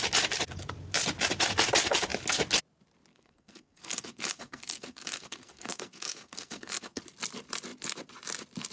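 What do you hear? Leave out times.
Slime being pressed and squeezed by hand, giving dense crackling and clicking pops.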